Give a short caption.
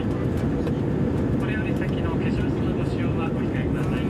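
Steady cabin noise of an Airbus A320-200 airliner on final approach, its engines and rushing air heard from a window seat over the wing, low and even throughout.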